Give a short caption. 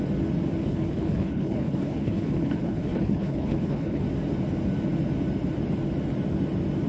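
Inside the cabin of an Airbus A320 taxiing: a steady low rumble of the jet engines and the cabin.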